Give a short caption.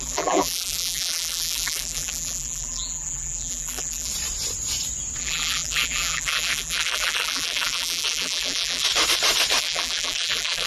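Hand pruning saw cutting through the base of a giant bamboo (buluh betung) shoot.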